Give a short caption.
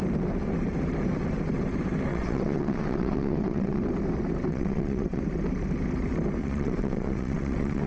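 Steady wind rush on the microphone with road and engine noise from a motorbike riding along a city road.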